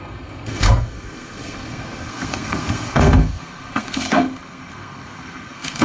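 A small hotel mini fridge's door shuts with a thud about a second in, then a plastic lidded wastebasket is handled with a heavy knock and two lighter clacks.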